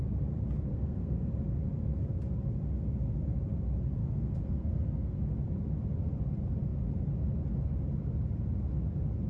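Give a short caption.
Cabin noise aboard an Embraer E195-E2 jet on approach: a steady low rumble of airflow and its Pratt & Whitney PW1900G geared turbofan engines, with a faint steady hum above it.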